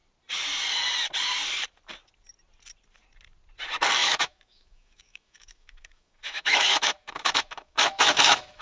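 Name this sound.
cordless drill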